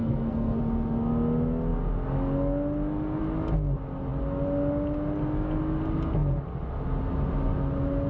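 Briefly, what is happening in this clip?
BMW M135i's tuned N55 turbocharged straight-six with downpipe, catless exhaust and custom exhaust, accelerating at full throttle as heard from inside the cabin. The engine note climbs steadily through each gear and falls back sharply at each of several upshifts.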